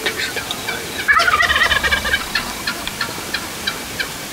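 Merriam's wild turkey tom gobbling once, about a second in: a sudden, rapid rattling call lasting about a second.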